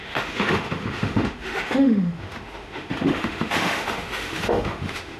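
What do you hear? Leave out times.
Tissue paper and packaging rustling and crinkling in short bursts as a parcel is unpacked by hand.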